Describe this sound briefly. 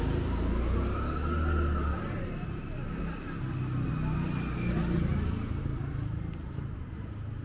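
Street traffic: cars and motorcycles passing one after another, their engine sound swelling and fading several times.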